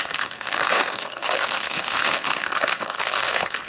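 Foil wrapper of a trading card hobby pack crinkling loudly as the pack is opened and the cards are pulled out. The crackling stops abruptly just before the end.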